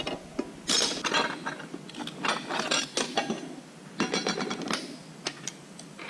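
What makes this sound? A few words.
clutch plates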